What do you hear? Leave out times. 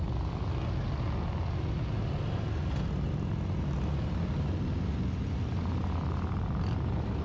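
Motorcycle engines running steadily while riding in a pack, a low rumble throughout.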